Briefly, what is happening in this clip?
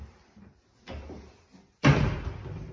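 Wooden cupboard doors being swung open and shut, with knocks and thuds against their wooden frames, and footsteps on bare wooden floorboards.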